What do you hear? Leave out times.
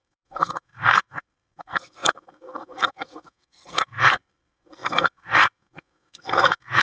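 Painted wooden balls clacking against a wooden spoon, wooden cups and a wooden bowl as they are scooped up and dropped in: irregular sharp knocks, often in quick pairs or clusters, with the spoon scraping between them.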